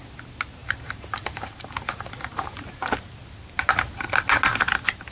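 Small hard-plastic toy figures and a plastic toy carriage being handled: scattered light clicks and taps, with a quicker, louder run of clacks about four seconds in.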